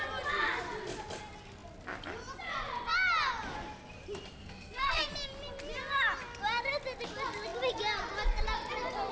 Taranto, Province of Taranto, Italy - Children biking around us
This was recorded for the project Taranto Sonora, headed by Francesco Giannico.
The old town of Taranto is based on an Island, between one of the most polluting steel factories in the Europe, ILVA, and the new town which has been built in the fascist era, where richer people leave.
In this recording, children are playing in Largo San Martino and biking around me and Fabio who where there in center of the square with the recorder on a tripod, visible to them.